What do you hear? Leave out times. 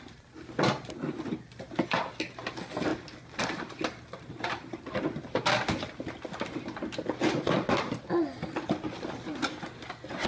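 Toy packaging being handled and pulled open: clear plastic packaging crackling and a cardboard box being worked, with irregular knocks and clatter on the tabletop.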